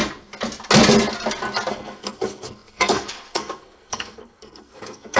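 Pliers clicking and knocking against the plastic housing and wiring of an emergency lighting unit being taken apart for scrap: a string of irregular clicks and clatters, the sharpest knock about a second in.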